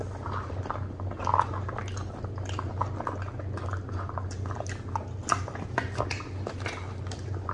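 Close-miked eating: people chewing and crunching spiced soaked chickpeas, with scattered short crunches and clicks of plastic spoons in plastic bowls, faint and irregular.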